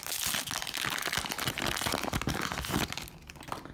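Foil Pokémon booster pack wrapper crinkling as it is torn open by hand; the dense crackle stops about three seconds in.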